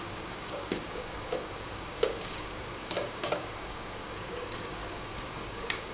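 Wooden spatula stirring a thick masala paste in a metal kadai, with irregular taps and scrapes against the pan over a steady low hiss.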